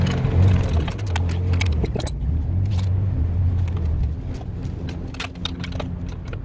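A wrench clicking and metal hardware clinking as the U-bolt nuts on an air spring's lower bracket are tightened down at the leaf spring, with a low steady hum under the first half.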